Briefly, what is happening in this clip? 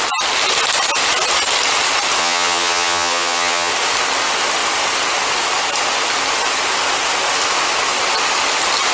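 Egg whites and red onion rings frying in hot oil in a nonstick pan: a steady sizzle with a few small pops.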